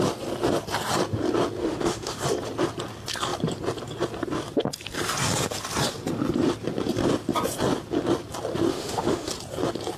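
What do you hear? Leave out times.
Close-miked biting and chewing of ice coated in matcha green tea powder: many crisp crunches in quick, irregular succession.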